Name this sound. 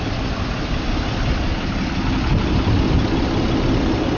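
bus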